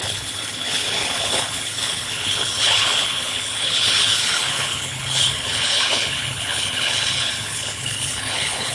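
Gas welding torch flame hissing steadily as it welds the car's underbody metal, with a few brief crackles and a low hum underneath.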